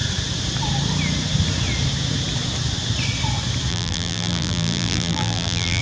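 Outdoor ambience: a steady high insect drone over a low rumble, with short falling chirps every second or so from small animals, likely birds.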